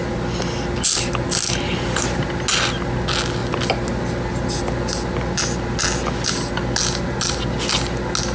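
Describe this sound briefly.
A toddler eating orange.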